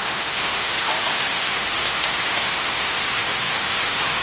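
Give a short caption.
Steady heavy rain: an even, unbroken hiss with a few louder drops ticking now and then.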